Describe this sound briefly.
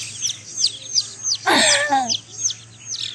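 Young poultry peeping.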